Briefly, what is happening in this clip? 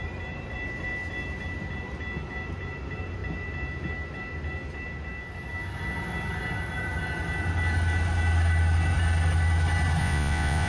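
Metra commuter train running, with a steady low hum and a steady high whine.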